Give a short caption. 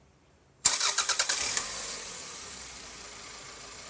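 Toyota 5S-FE 2.2-litre inline-four engine being started.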